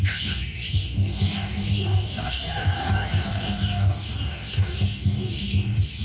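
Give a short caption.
Chickens clucking now and then over a continuous fast, high chirping in the background.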